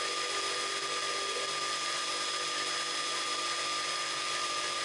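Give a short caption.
Belt grinder running steadily with a whine while a wooden sword guard is pressed against the sanding belt at the contact wheel and ground to shape.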